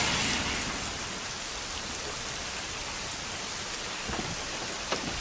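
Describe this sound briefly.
Steady rain falling.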